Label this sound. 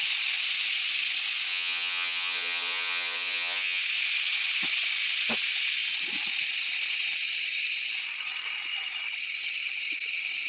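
power tool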